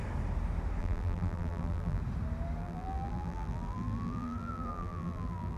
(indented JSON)
{
  "title": "Latvia, Jurmala, elecric train in the centre",
  "date": "2012-08-15 10:00:00",
  "latitude": "56.97",
  "longitude": "23.80",
  "altitude": "4",
  "timezone": "Europe/Riga"
}